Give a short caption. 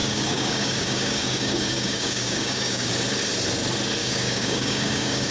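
Engine-driven walk-behind road saw running, its blade cutting into the street surface.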